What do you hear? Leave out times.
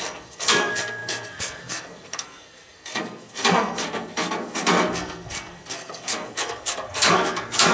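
Sheet-metal housing panels clanking and rattling as they are worked loose by hand, in several bouts of clatter with a short metallic ring now and then.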